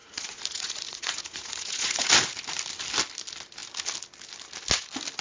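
Clear plastic bags holding plastic model-kit runners crinkling as they are handled and turned over, in irregular rustles. The loudest rustle comes about two seconds in, and there is a single sharp click about four and a half seconds in.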